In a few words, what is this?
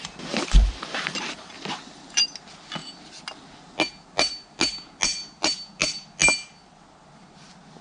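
hatchet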